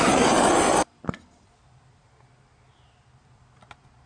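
Handheld blowtorch flame hissing loudly, cutting off abruptly about a second in. A couple of faint clicks follow.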